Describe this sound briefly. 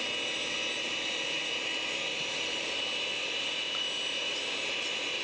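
Electric stand mixer running steadily, its beaters turning through brownie batter in a stainless steel bowl.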